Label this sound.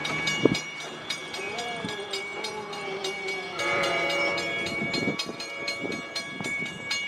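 train horn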